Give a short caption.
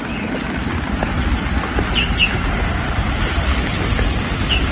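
Steady rain with a walker's footsteps on wet ground.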